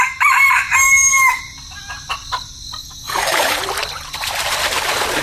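A rooster crowing: a few short notes and then one long held note. From about two and a half seconds in, a steady hiss follows.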